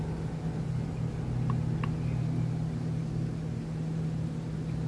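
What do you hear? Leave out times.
Steady rushing of a waterfall and stream, with a constant low rumble under it and a few faint bird chirps now and then.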